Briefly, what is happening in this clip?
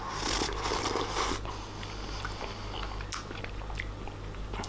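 Close-up mouth sounds of a person eating a spoonful of gloopy flaxseed strawberry pudding.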